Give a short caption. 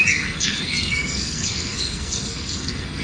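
A dense chorus of wild birds chirping and calling over one another, with short fast trills.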